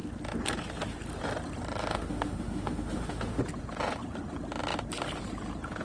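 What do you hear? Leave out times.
Steady wind and water noise aboard a small fishing boat at sea, with a low rumble and short rushes of spray or water slapping the hull.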